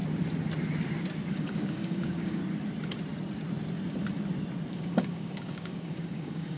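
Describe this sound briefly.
Vehicle engine running at low speed with tyre and road noise, heard from inside the cab, a steady low hum that rises and falls slightly. Scattered sharp clicks and ticks come through it.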